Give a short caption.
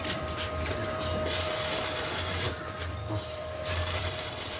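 Electric arc welding on thin steel rods.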